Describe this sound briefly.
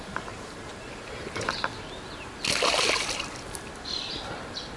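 A hooked fish splashing at the surface as it is played on a pole rod.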